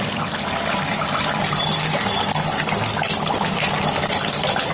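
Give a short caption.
Thick mutton curry gravy bubbling as it simmers in a pot, a steady hiss with many small pops.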